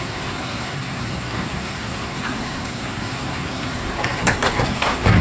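Steady, even hiss of background noise, then several short knocks near the end.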